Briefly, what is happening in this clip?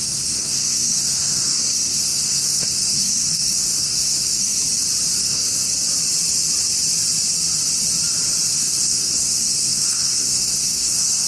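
Summer cicada chorus: a steady, high-pitched shrill drone that doesn't let up.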